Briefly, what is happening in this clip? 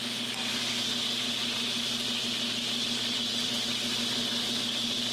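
Chicken thighs and hot fat sizzling in a skillet: a steady hiss that does not let up, with a low steady hum underneath.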